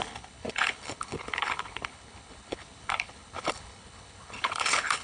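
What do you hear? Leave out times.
Quick plastic clicks, taps and scratches of a small makeup applicator scraping eyeshadow out of a plastic toy makeup palette. They come in scattered bursts.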